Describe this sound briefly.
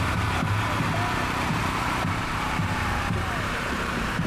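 A motor vehicle's engine running with a steady low hum.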